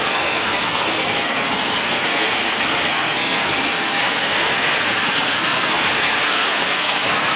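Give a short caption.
Heavy downpour: rain pouring steadily as a dense, even hiss.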